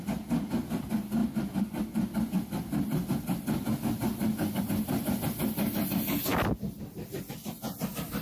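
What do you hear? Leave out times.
Steam locomotive, most likely the Southern S15 4-6-0 No. 506, working towards and under the listener.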